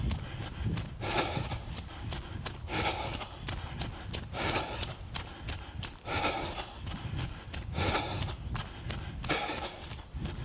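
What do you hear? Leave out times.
A runner's heavy breathing.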